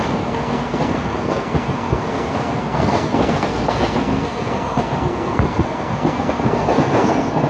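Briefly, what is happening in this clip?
Express passenger train running at speed, heard at an open carriage window: a steady rumble and rush of air.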